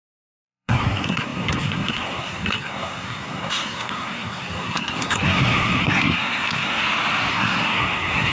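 About a second of silence, then outdoor ambience at baseball fielding practice: a steady hum like distant traffic, with several sharp knocks and pops, the loudest about two and a half seconds in.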